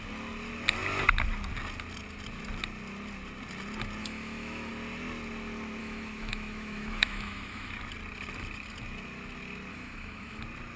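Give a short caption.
Can-Am Renegade 800 ATV's V-twin engine under way on a rough trail, revving up and down with the throttle.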